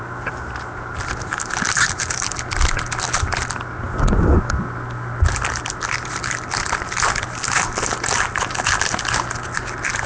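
Foil wrapper of a football trading-card pack being torn open and crinkled by hand, in two spells of crackling with a pause between, over a faint steady hum.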